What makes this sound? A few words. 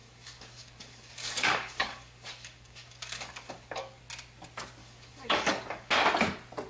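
cast-iron parts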